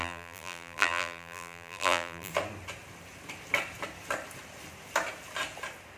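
A metal fork and chopsticks stirring and tossing cooked instant noodles in a non-stick electric pot, knocking and scraping against the pot about once or twice a second. The loudest knocks come at the very start and near the end.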